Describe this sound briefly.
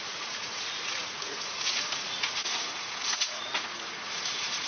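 Water from a garden hose spraying and splattering onto an elephant's hide and the wet ground, a steady hiss.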